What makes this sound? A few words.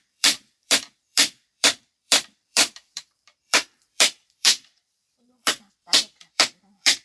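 hammer and handsaw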